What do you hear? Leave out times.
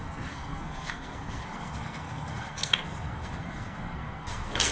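Sharp clicks and metallic knocks of hand tools working loose pipe and wiring fittings, over a steady low hum.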